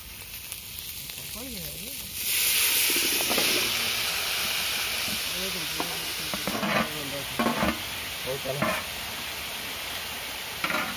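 Hot oil sizzling in an aluminium kadai as diced green papaya is tipped in. The sizzle starts suddenly about two seconds in and keeps on steadily, with a few knocks of the metal plate against the pan near the middle.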